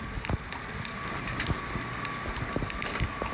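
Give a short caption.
Rumbling handling and wind noise on a phone microphone carried while walking, with scattered light clicks and taps and a steady thin high tone in the background.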